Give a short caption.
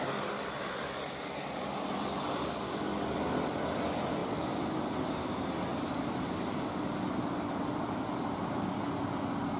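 Diesel engine of a heavily loaded Hino selfloader truck hauling an excavator, labouring up a steep grade amid passing road traffic.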